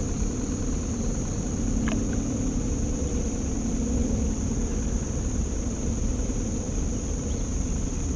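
A steady, high-pitched chorus of calling insects, with a faint low hum beneath it.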